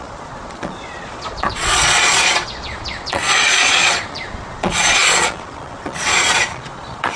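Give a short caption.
Hand scraper scraping loose, bubbled-up wood veneer off an old weathered wooden door. It starts as a quick run of short rapid scrapes.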